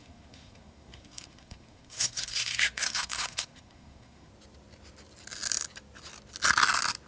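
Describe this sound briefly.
Paper baking cup being peeled and torn away from a small baked sponge cake: irregular bursts of crinkling and tearing paper.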